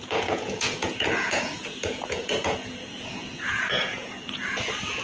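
A metal spoon clinking and tapping against a steel puttu maker as chopped nuts are spooned in: a quick run of light clinks over a couple of seconds, then one sharper clink about four seconds in.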